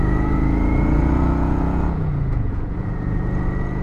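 Kawasaki Vulcan 900's V-twin engine running at road speed on the move, its note rising slightly for about two seconds, then changing and dropping back, with wind noise over the microphone.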